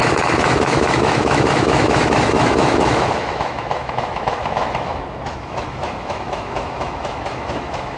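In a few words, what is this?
bangs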